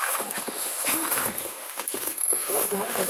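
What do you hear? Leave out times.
Footsteps in sandals on rough stone steps, a few sharp taps and scuffs.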